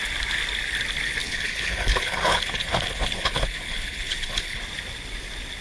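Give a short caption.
Water rushing and trickling along the hulls of a sailing kayak catamaran under way, in a steady wash.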